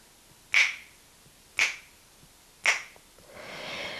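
Three crisp finger snaps about a second apart, keeping time through a held breath during alternate-nostril breathing, followed by a faint hiss near the end.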